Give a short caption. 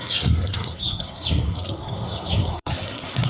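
Kittens and a mother cat eating wet rice-and-meat food from plates: faint, irregular wet chewing and lapping.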